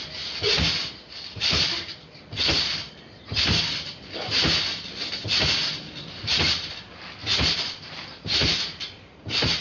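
Trampoline mat and springs thudding and creaking with each bounce, in a steady rhythm of about one bounce a second.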